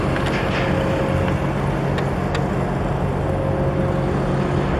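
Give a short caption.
Steady low drone of a large container ship's engines as it passes close by.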